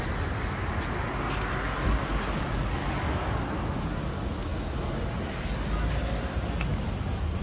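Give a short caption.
Steady high-pitched insect drone at one even pitch, over a low rumble of traffic and wind.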